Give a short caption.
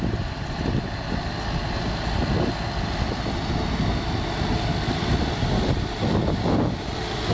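New Holland TD-series tractor's diesel engine running steadily under load as it pulls a potato planter through tilled soil.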